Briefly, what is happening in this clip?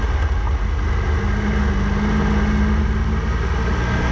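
Triumph Tiger 1200 motorcycle's three-cylinder engine running steadily at a cruise, heard from on the bike itself, with a constant rush of wind and road noise.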